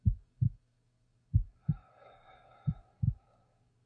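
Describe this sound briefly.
Heartbeat beating in a steady lub-dub rhythm over a low steady hum.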